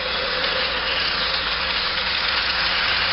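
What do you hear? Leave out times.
Whir of an HO-scale Kato SD80MAC model locomotive's electric motor, gears and wheels running on the track, with no sound decoder fitted, so only the mechanism is heard.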